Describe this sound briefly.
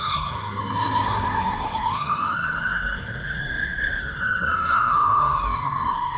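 Fire and rescue truck's wail siren, its pitch sweeping slowly up and down.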